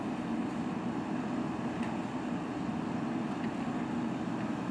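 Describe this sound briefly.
JCB 3DX backhoe loader's diesel engine running steadily under load as the backhoe works, with a few sharp knocks and scrapes of the steel bucket against broken concrete.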